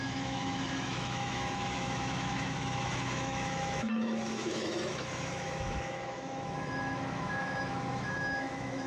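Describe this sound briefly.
Aerial ladder truck's engine running at raised idle to drive the hydraulics for the outriggers, with the outrigger warning alarm beeping over it in a steady on-off pattern.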